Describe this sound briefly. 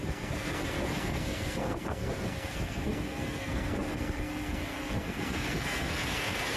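Wind buffeting the microphone over the rush of a ship's churning wake and the low rumble of the vessel under way, with a steady mechanical hum that drops out and returns.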